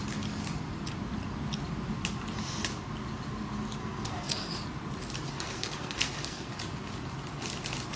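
Someone eating popcorn, with scattered small crunches and clicks of chewing and handling the snack over a low steady hum.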